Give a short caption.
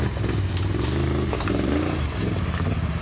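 Can-Am ATV engine revving up and down at low speed as it crawls over rocks and through brush, with clattering and scraping of branches and stones against the machine.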